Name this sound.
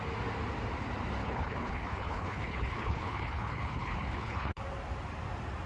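traffic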